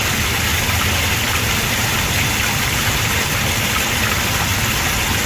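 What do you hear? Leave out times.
Garden rock waterfall fountain: water spilling over a stone ledge into a small pool, a constant splashing rush.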